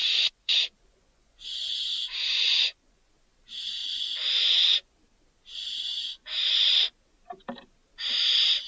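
Barn owls giving harsh hissing calls. Each call lasts about half a second, and they come in pairs about every two seconds. A quick run of clicks comes about seven and a half seconds in.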